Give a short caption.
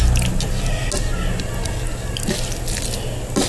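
A bare hand squishing and mixing rice with curry on a plate: soft wet squelching with a few sharp clicks and crackles, over a low steady hum.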